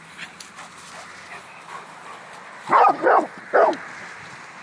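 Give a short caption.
Dog barking during play.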